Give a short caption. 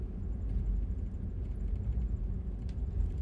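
Car driving along a road: a steady low rumble of engine and tyre noise, with occasional faint clicks.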